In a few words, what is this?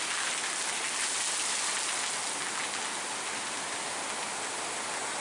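car wash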